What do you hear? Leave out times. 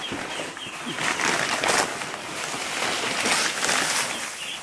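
A crowd of Khaki Campbell ducklings peeping continuously, with rustling of bedding and plastic being handled and a couple of sharp knocks.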